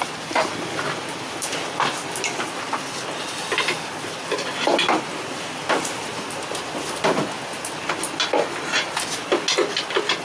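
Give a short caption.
Metal hand tools and engine parts clinking and knocking at irregular intervals during belt work.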